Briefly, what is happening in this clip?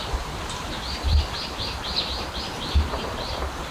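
Birds chirping: scattered short, high chirps.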